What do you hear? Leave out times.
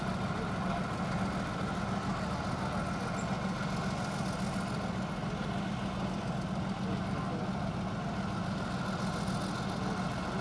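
Heavy military diesel engines running steadily at low revs: a constant low drone that holds the same pitch and level throughout.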